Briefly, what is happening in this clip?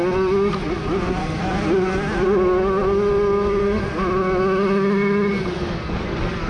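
Several small two-stroke Jawa 50 motorcycle engines running at high revs in a race, one holding a steady high pitch while others rise and fall in pitch as they rev and pass.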